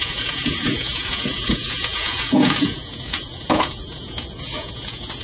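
Tuna steaks sizzling faintly as they are lifted off a hot charcoal grill grate with metal tongs, with several light clicks and taps of the tongs against the grate and plate, the sharpest about two and a half and three and a half seconds in.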